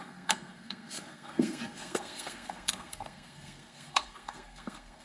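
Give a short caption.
Small metal clicks and rattles as a throttle cable and its clamp are fitted by hand to a Kawasaki V-twin's control bracket.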